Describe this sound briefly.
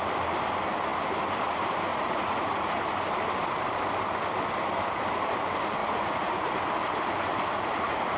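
Small mountain stream flowing steadily over stones and a little cascade, an even sound of running water.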